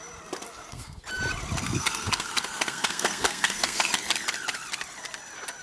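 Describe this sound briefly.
Electric Traxxas E-Revo RC truck driving, its motor whining up and down in pitch with the throttle, over a fast rattle from the drivetrain and a shredded tyre.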